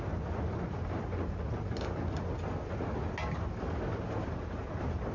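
Steady rain, with one sharp metallic clank about three seconds in as a metal frying pan is set down on the stone hearth, and a few faint clicks shortly before.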